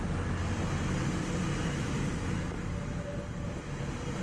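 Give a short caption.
A GO Transit diesel-hauled commuter train pulls into the station. The locomotive's engine and wheels grow steadily louder as it approaches.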